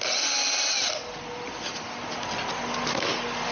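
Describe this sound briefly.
Cordless angle grinder cutting an aluminium composite panel.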